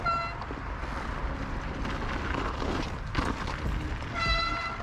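Wind and rolling noise of a mountain bike being ridden, picked up by a helmet-mounted camera, with two short, high-pitched toots: one just after the start and one about four and a half seconds in.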